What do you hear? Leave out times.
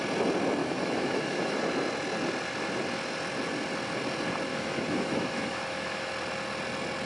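Engine of the slow-moving vehicle carrying the recorder, running steadily, with a thin steady whine over a low drone.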